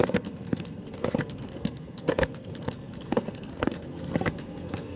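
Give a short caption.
Highway traffic going past.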